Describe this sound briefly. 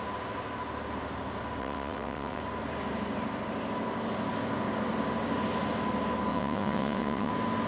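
GB Railfreight Class 66 diesel locomotive, with its two-stroke V12 EMD engine running, hauling a train of hopper wagons and growing steadily louder as it draws near. A thin steady high whine runs over the engine note.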